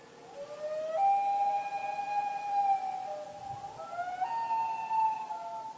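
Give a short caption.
A common loon's wail: a long call that slides up and holds.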